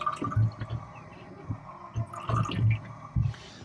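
Fresh water from a Katadyn PowerSurvivor 40E watermaker's thin product hose falling into a plastic jug in faint, irregular drips and little trickles.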